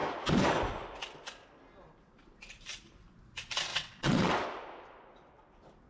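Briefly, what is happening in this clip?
Gunshots from a long gun during a timed practical-shooting course of fire. There are about seventeen loud shots, each with a short echo.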